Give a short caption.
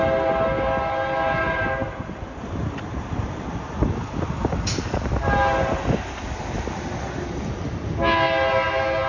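Multi-note air horn of a GE Dash 9-44CW diesel-electric locomotive leading a freight train, sounding a series of warning blasts for a grade crossing: long, short, long, short.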